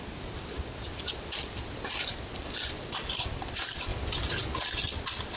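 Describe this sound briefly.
Wild boar moving through drought-dry grass and litter.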